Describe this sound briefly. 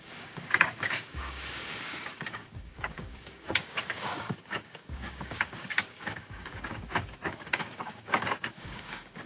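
Custom murphy bed being pushed up and stowed by hand in a camper van: scattered knocks, clunks and rattles of the bed frame and fittings with fabric rustling, as the weight of the bed is held off to set its pins.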